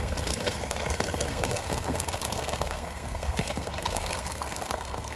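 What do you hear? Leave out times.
Hot water poured in a steady stream into a large stainless steel stockpot of chicken pieces, splashing and bubbling into the foaming broth, over a low steady hum.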